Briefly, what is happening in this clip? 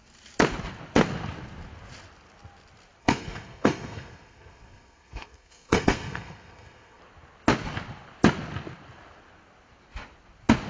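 Aerial firework shells bursting.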